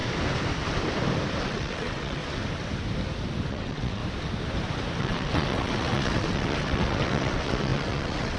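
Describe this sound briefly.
Ocean surf washing steadily.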